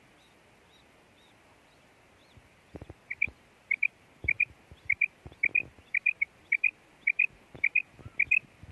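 Female common quail calling: a quick pair of short notes, repeated about twice a second, starting about three seconds in. A few knocks fall among the calls, the loudest near the end.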